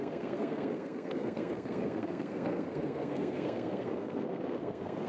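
Steady wind rumble on the microphone, mixed with the wash of choppy water and the hum of a boat moving slowly while trolling.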